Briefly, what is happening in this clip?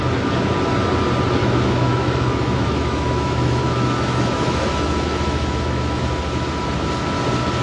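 The Biwako Kisen cruise boat Benten's engines run steadily at cruising speed, a low drone with a steady high whine over it. The boat's churning wake adds a continuous rush of water.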